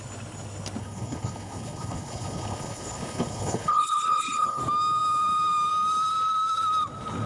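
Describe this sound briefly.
Small metre-gauge steam tank locomotive approaching and passing, its sound growing louder.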